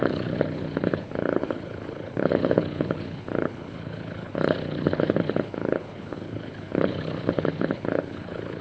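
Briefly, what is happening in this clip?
A contented domestic cat purring close up.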